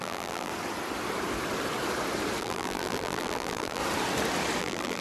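Small forest waterfall splashing steadily, the rush of water growing slowly louder.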